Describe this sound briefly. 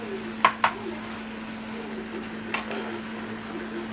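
A spoon knocking and scraping against a nonstick frying pan while sauce is spread over raw shrimp.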